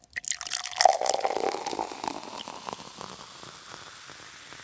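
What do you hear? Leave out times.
Fresh juice poured from a plastic pitcher into a glass bottle.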